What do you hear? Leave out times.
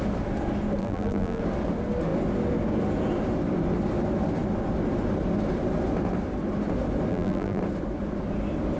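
Running noise heard inside a Toei 5300 series subway car as it travels at speed: a steady rumble of wheels on rail and the car body, with a faint steady whine from the traction equipment.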